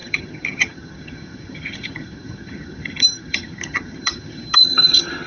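A few faint clicks from the meter's test clips being handled, then one short, high, steady beep about four and a half seconds in from a Peak Atlas ESR70 ESR meter as it finishes its measurement and shows an in-circuit/leaky reading.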